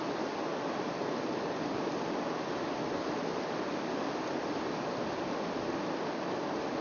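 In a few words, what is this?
rushing noise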